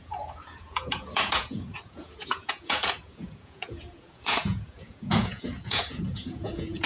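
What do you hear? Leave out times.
Plastic audio cassette cases clicking and clattering as they are picked up, swapped and set down one after another on a hard floor: irregular sharp clicks, a dozen or so, some in quick pairs.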